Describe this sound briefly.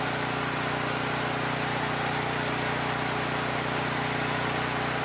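A cordless drill spins the crankshaft of a large single-cylinder generator engine through a ratchet adapter and socket.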